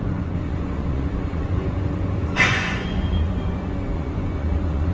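A deer fawn gives a single short, high, raspy bleat about two and a half seconds in, crying for its mother. Underneath runs a steady low engine hum.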